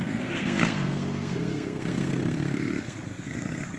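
Dirt bike engine revving as it rides the track: the pitch climbs about one and a half seconds in and drops back near the three-second mark.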